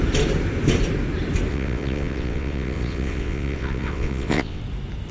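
SBB Ae 6/6 electric locomotive rolling away along the track: a low rumble that fades, with several sharp clacks from the wheels and a louder click about four and a half seconds in.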